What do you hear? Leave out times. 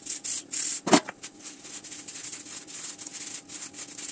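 Scrubbing a metal gas-stove pan support with a scrubbing pad: a steady rasping rub, broken by a few sharp clanks of the metal grate against the steel sink.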